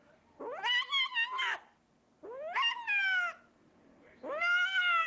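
Domestic cat meowing three times in long, drawn-out calls of about a second each, every call rising and then falling in pitch.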